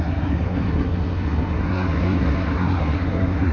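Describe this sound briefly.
A steady engine drone at an even, loud level, with a constant low hum and no change in pitch.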